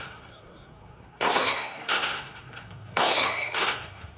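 Glock pistol shots at steel plates: two hits about two seconds apart, each plate ringing with a clear metallic tone, and each followed well under a second later by another loud crack.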